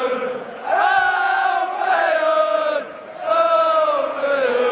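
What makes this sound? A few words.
crowd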